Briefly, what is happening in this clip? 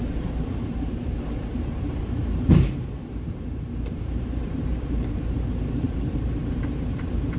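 Diesel semi-truck tractor, a Freightliner Cascadia, idling with a steady low rumble.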